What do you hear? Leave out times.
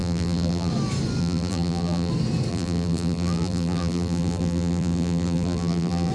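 Steady, loud low hum inside the cabin of an Airbus A320-232 as it moves off the stand, heard from a window seat over the wing.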